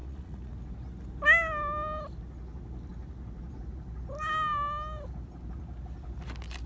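Black Persian cat meowing twice, two drawn-out calls about three seconds apart, the first starting sharply and loudest.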